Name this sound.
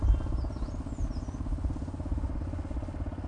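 vehicle engine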